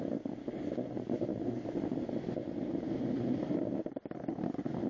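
Skis sliding and scraping over packed snow on a downhill run, mixed with wind rushing over the microphone; the noise is loud and uneven, dips briefly about four seconds in, and cuts off suddenly near the end.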